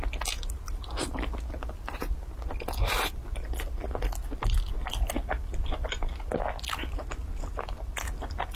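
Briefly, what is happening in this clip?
Biting and chewing of bread pastries: irregular crunchy bites and chewing clicks, close up.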